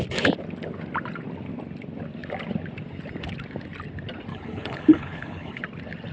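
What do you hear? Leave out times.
Water slapping against a small wooden outrigger boat's hull.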